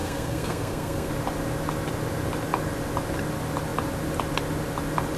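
Footsteps tapping on a hard floor, about two or three steps a second, over a steady low hum.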